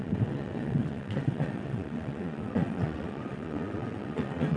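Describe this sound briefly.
A moving passenger train heard from inside the coach: a steady rumble of running wheels, with irregular clacks as the wheels pass over rail joints.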